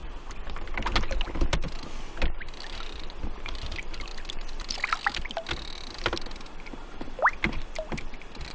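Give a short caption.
A small rowing boat on a lake while a trout is played and netted: water splashing and slapping at the hull and oar.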